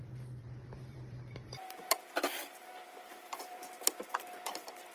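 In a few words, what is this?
spatula and wok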